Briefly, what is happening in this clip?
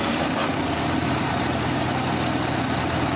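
Petrol engine of a GTS 1500E chipper-shredder running at speed.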